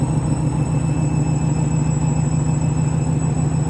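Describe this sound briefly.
Candy Grand'O Vita front-loading washing machine spinning its drum at a steady speed during the 400 rpm final spin: a level motor whine over a low rumble.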